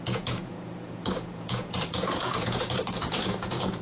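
Typing on a computer keyboard: a run of quick, irregular key clicks, a few at first, then a short pause and a denser burst of keystrokes through the rest.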